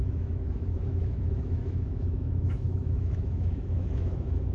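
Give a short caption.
Steady low outdoor rumble by the sea.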